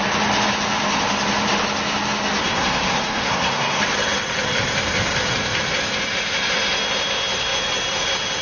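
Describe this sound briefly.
Band saw running and cutting through a plywood floor panel.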